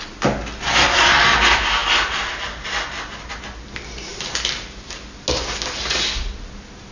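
Rotary cutter rolled along an acrylic ruler, slicing through five stacked layers of fabric on a cutting mat: a scraping cut lasting about a second and a half, then shorter cutting strokes. Two sharp knocks, one near the start and one about two-thirds of the way through.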